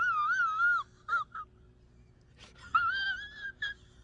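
A man crying in a high, wavering falsetto wail, then two short sobs and a pause, then a second wail that rises and holds near the end.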